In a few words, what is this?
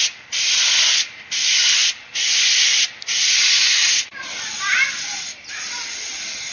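spray paint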